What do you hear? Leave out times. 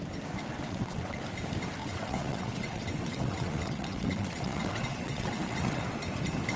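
Wind buffeting the microphone, a steady, gusting rush.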